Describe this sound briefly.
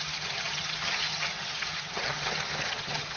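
Sliced onions sizzling steadily as they fry in hot oil in a kadhai, on their way to turning reddish-brown, with a spatula scraping the pan a few times as they are stirred.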